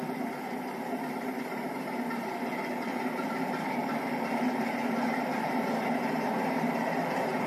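British Rail Class 47 diesel locomotive's Sulzer twin-bank twelve-cylinder engine running steadily as the locomotive rolls slowly past, growing a little louder as it nears.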